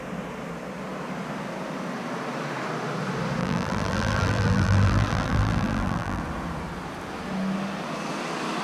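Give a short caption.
Road traffic going by, with one motor vehicle passing close.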